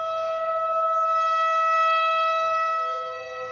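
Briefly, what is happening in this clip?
Federal Signal 2001-DC rotating outdoor warning siren sounding a steady wail during a test.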